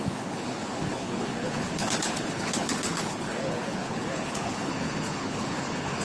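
Domestic pigeons moving about on concrete: two quick clusters of sharp clicks, about two and three seconds in, over a steady background hiss.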